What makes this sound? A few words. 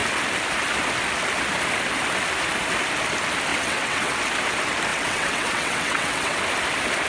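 stream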